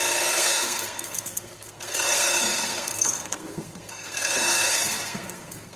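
Manual chain hoist being hauled hand over hand, its chain rattling and its mechanism clicking rapidly in four long pulls about two seconds apart, lifting the top half of a J47 turbojet's compressor case.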